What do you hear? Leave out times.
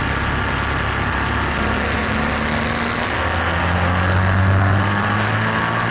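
BMW R1200S's air/oil-cooled boxer twin running hard at track pace, heard from a camera mounted on the bike, its note rising and falling several times with the throttle. A heavy, steady rush of wind runs underneath.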